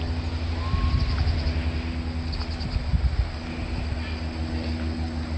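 Outdoor ambience dominated by low wind rumble on the microphone, with a short bird whistle about half a second in and faint high chirps.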